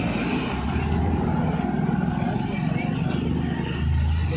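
Road traffic passing close by, a motor scooter's engine among it, with indistinct voices of people talking. A low engine hum swells about three and a half seconds in.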